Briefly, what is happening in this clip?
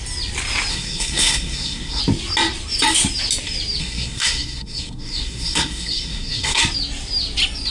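A hand trowel scraping and knocking against a terracotta pot as potting soil is scooped out, giving irregular sharp scrapes and clicks. A steady run of quick, high chirps goes on in the background.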